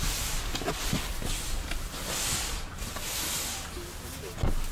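Hands working twisted-doughnut dough on a board: a rough rubbing hiss in uneven pulses, with one loud thud near the end as the dough hits the board.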